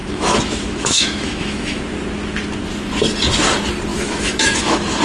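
Hands kneading soft all-purpose-flour dough in a stainless steel bowl: irregular soft rubbing and squishing, with a few sharper knocks, about a second in and again past three seconds, over a steady low hum.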